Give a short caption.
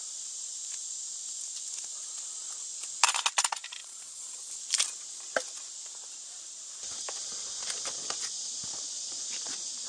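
A steady high insect chorus.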